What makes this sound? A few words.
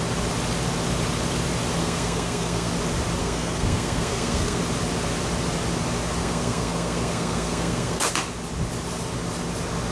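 hiss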